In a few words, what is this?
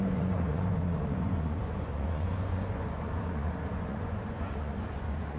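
vehicle engine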